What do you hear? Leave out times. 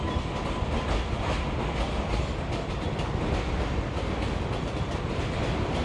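New York City subway No. 4 train of R142A cars running along an elevated platform.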